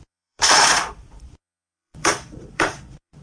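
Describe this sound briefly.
Kitchen sounds cut into separate short bursts with silence between them: sharp knife chops on a wooden cutting board and several clicks, alternating with about half a dozen short swishes.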